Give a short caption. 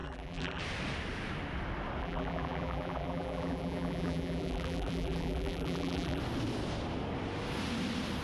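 Rushing airflow of a wingsuit freefall buffeting a GoPro action camera's microphone.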